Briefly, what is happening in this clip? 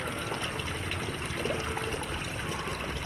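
Water trickling steadily in a small irrigation ditch.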